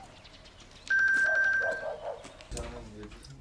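A single bell-like ding about half a second in, one steady high tone that fades away over about a second, followed near the end by a short, lower-pitched call.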